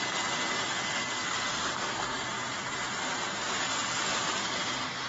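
Steady cabin noise inside a small aircraft: an even hiss of engine and airflow, with no break or change.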